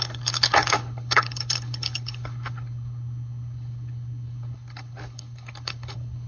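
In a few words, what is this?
makeup brushes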